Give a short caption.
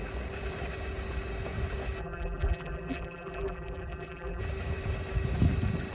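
Electric motor and gear drive of a radio-controlled rock crawler whining as it works over rock.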